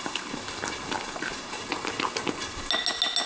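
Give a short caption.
A green silicone spatula stirring and scraping cooked oats in a glass bowl.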